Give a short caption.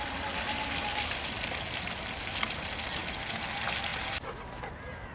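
Tramper TWS electric off-road mobility scooter driving through a muddy puddle: its wet tyres give a steady hiss of water and mud over a faint motor whine, growing louder as it comes closer.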